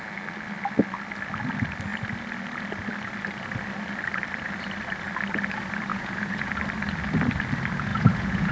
Old Kilpatrick, Glasgow - The Forth & Clyde Canal 001
3 channel mix with a stereo pair of DPA-4060s and an Aquarian Audio H2A hydrophone. Recorded on a Sound Devices MixPre-3